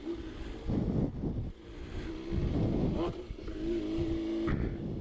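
BMW S1000RR inline-four sport-bike engine pulling away under throttle, surging a few times, then holding a steady note from about four seconds in, with low wind rush.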